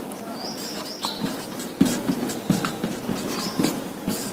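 Marker pen writing on a whiteboard: faint, short scratchy strokes with an occasional brief high squeak, coming thickest from about two seconds in.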